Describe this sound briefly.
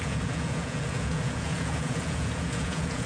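Chicken curry simmering and sizzling in a pan on a gas stove while a spatula stirs it, over a steady low hum.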